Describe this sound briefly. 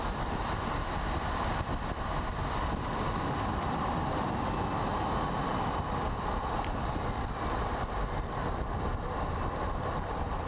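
Car driving slowly, a steady mix of engine and tyre noise on the road, heard from the car itself.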